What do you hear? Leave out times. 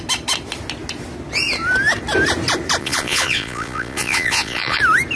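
Rose-ringed parakeets chattering: quick whistles and squawks that bend up and down in pitch, mixed with many short, sharp clicks.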